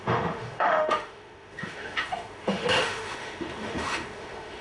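A wooden stirrer working thinned dal in an aluminium pressure cooker, knocking and scraping against the pot's sides. The loudest knocks come just under a second in and again about three seconds in.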